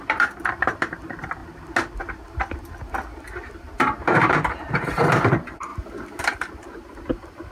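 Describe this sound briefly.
Plastic clicks, knocks and clatter of a water-filter pitcher being handled: the reservoir, lid and filter cartridge fitted together, a faint steady hum behind.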